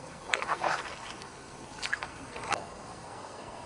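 Kayak paddle dipping and splashing in the river a few times, with water dripping off the blade. A single sharp click comes a little under three seconds in.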